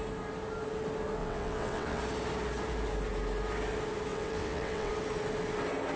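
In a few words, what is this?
rolling mill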